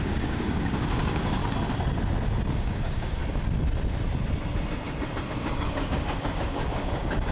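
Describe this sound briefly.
Freight cars rolling past, steel wheels on the rails, a steady rumble that holds through the whole train.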